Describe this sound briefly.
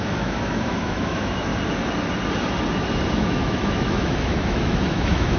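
Bombardier Flexity tram standing at an underground platform: a steady low rumble with faint, high whine tones running through it.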